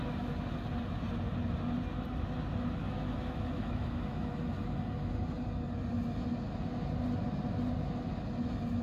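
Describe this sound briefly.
New Holland 2100 forage harvester and International 1066 tractor running steadily under load while chopping corn. The diesel engines and cutterhead make a continuous rumble with a fixed-pitch hum.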